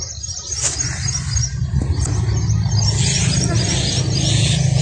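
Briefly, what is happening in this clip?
Small birds chirping in quick repeated runs, with rustling and steps.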